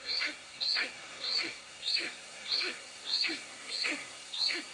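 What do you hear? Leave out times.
Steppe eagle calling.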